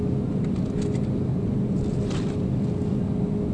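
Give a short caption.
Steady loud mechanical hum holding a constant low tone, with scattered crinkles and taps as plastic-wrapped packs of ground beef are dropped into a reusable shopping bag.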